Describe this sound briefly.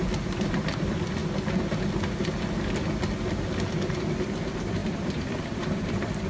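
A large pot of water heating on the stove, giving a steady low rumble with a faint hiss and a few light ticks.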